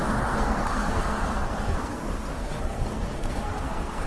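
Steady wind rumble on a microphone riding along on a moving bicycle, mixed with the noise of street traffic.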